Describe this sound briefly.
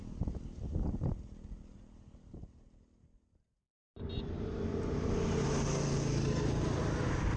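Road noise heard from a moving bicycle on a highway: wind rumbling on the microphone and passing motor traffic. It comes as two clips.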